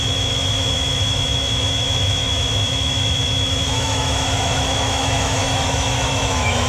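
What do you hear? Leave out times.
Small handheld electric air blower switched on.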